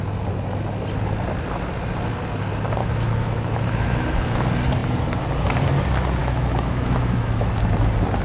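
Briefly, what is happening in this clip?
Toyota Land Cruiser SUV engine running low and steady as the vehicle crawls over a rocky trail, slowly getting a little louder.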